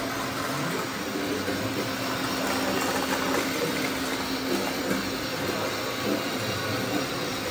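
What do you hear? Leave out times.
Radio-controlled model construction trucks running: a steady motor whine over continuous scraping, rumbling noise.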